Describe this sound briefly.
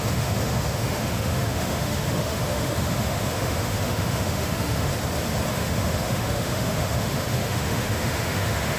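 A small river waterfall: water pouring over rocks in a loud, steady rush.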